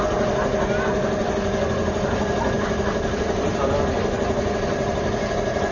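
A steady mechanical hum, like a motor or engine running, with faint indistinct voices.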